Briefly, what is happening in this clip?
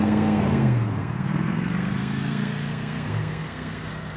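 Sports car engines accelerating and driving by on a street. Each engine note climbs and falls several times.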